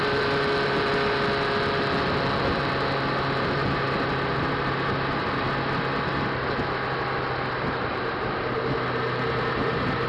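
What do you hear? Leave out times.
Motorcycle engine running steadily at road speed with wind noise, heard from the rider's seat behind the fairing.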